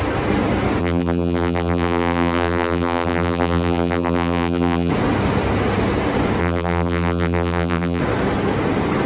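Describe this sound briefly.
Steady, unchanging drone of an idling diesel tractor engine close to the microphone, blended with the hum of sugar-mill machinery.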